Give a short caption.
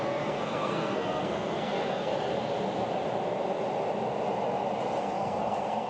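Keikyu New 1000 series electric train accelerating along the platform.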